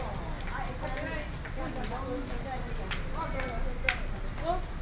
Taipei, Taiwan - in the street
Songshan District, Taipei City, Taiwan, 29 October 2012